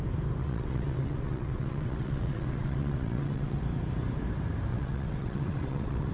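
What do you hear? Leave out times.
Busy street traffic, mostly motor scooters and motorbikes running past in a steady mass.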